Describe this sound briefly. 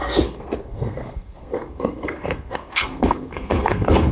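Close-miked eating sounds of a person chewing and biting pork and rice eaten by hand, with many small mouth clicks.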